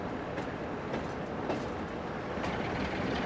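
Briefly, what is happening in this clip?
Class 47 diesel locomotive running under power, its Sulzer V12 engine and wheels making a steady noise, heard from the train's window.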